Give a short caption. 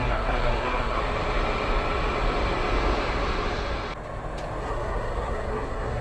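Airliner jet engines at takeoff power, a steady rushing roar that slowly eases as the jet climbs away.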